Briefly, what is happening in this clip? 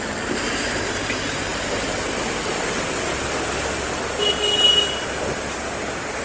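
Road traffic wading through a flooded street: a steady wash of engine and water noise.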